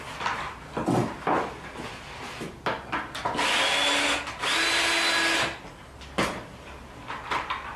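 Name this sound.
cordless drill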